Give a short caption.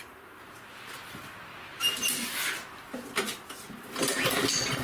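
Push mower's small single-cylinder four-stroke engine: a few clatters.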